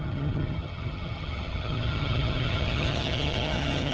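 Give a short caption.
Jet airliners taking off.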